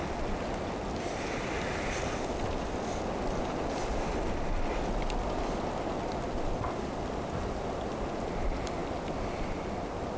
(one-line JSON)
{"title": "neoscenes: coming down scree slope", "date": "2009-06-20 17:05:00", "latitude": "38.82", "longitude": "-107.30", "altitude": "2598", "timezone": "US/Mountain"}